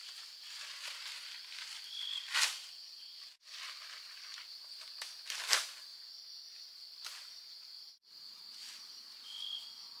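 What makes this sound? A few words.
strikes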